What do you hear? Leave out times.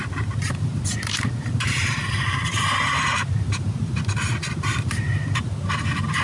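Felt-tip marker drawing on paper: a run of short strokes.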